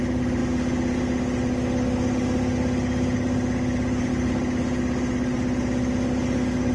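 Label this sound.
machine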